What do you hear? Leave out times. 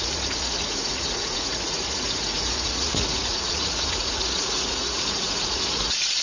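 Masala-coated jackfruit pieces frying in shallow oil in an aluminium pot.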